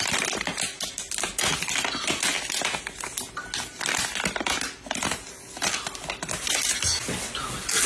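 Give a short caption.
Plastic packet crinkling and crackling in irregular bursts as its contents are squeezed out into a pan.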